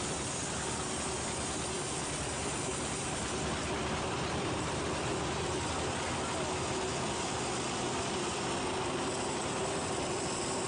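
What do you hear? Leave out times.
Large sawmill log band saw running steadily while sawing a teak log: a loud, continuous mechanical noise with no let-up.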